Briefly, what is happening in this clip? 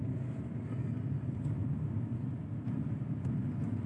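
Car interior road noise while driving.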